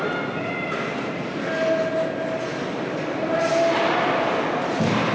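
Ice arena game noise: a steady din of spectators calling out over the sound of skates and sticks on the ice. It swells about halfway through, and a sharp thud comes near the end.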